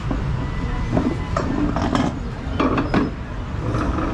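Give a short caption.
Steady low rumble of a vehicle running, with short bursts of voices and rattling clatter over it.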